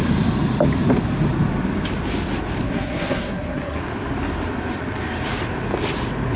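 Steady rumble of car traffic crossing the road bridge overhead. About half a second in come a couple of short, sharp knocks as a plastic groundbait riddle is set down on the concrete step.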